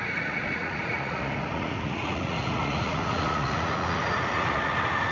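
Renfe Class 120 electric multiple unit passing at speed in the distance: a steady rush of running noise with a faint whine that swells midway and eases near the end.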